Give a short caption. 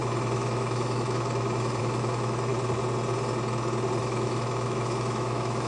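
Film projector running steadily: an even motor hum with the fast, rhythmic clatter of the film being pulled through the gate.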